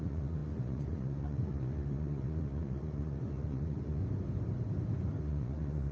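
Steady low noise inside the cabin of an Embraer E190-E2 airliner: the engines and rushing air of the jet on the move, even and unbroken.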